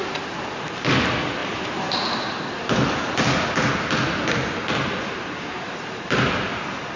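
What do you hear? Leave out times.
Basketball bounced on a hardwood gym floor.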